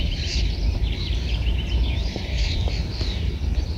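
Small birds singing and chirping in quick, repeated trills, over a low rumble of wind on the microphone.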